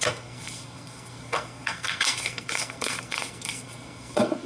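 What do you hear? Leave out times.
Irregular plastic clicks and taps as a magenta Epson 502 ink bottle is handled, seated upside down in the EcoTank's fill port, and pulled back out, over a faint steady low hum.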